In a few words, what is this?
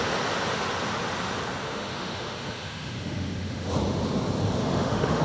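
ocean waves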